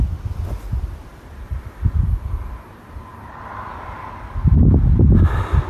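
Wind buffeting a phone microphone outdoors: irregular low rumbling gusts, quieter in the middle and strongest about four and a half seconds in.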